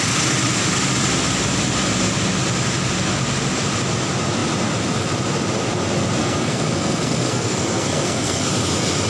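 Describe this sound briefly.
A passenger train hauled by a CC206 diesel-electric locomotive running through the station at speed: a loud, steady rush of the locomotive and coaches' wheels on the rails as the train goes by.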